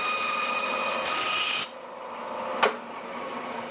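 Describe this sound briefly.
Bandsaw cutting through a wooden block to form one side of a dovetail tail, with a steady cutting noise and a high whine.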